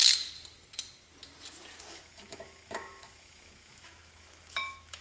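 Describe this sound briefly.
Irregular small metal clicks and clinks of a hand tool working the brake rotor's alignment screw on the wheel hub.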